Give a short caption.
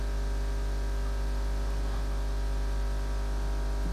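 Steady electrical mains hum.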